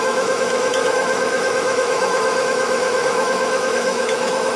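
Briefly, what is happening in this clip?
KitchenAid bowl-lift stand mixer running steadily, its motor humming with a fast slight pulsing as the flat beater works a thick cake batter.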